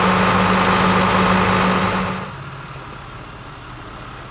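Case IH MXM140 tractor's six-cylinder diesel engine running steadily at idle. About halfway through, the sound drops suddenly to a much quieter, lower hum.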